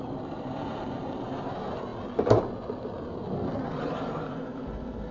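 Plumber's torch burning with a steady rushing hiss while it heats the copper shower head riser joint on a brass shower valve for soldering. A single sharp knock about halfway through.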